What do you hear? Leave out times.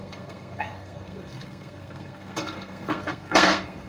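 Metal lid lifted off a wok of chicken adobo simmering in its sauce, with a steady low bubbling underneath. There are a few light knocks.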